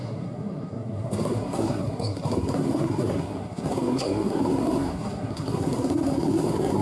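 Motorbike engine running, growing louder about a second in and again near the end.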